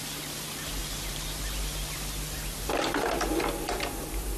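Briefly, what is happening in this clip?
Small forest bird calling.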